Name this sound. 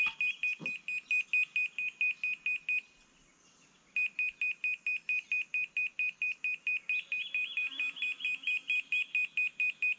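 laser receiver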